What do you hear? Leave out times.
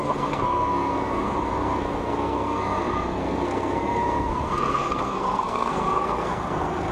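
Go-kart engine running continuously under the driver at speed, its pitch rising and falling slowly as the throttle is worked through the corners.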